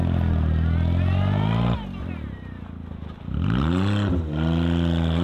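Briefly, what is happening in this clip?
Lifted Smart Fortwo's small three-cylinder engine revving as the car pulls away and drives across snow.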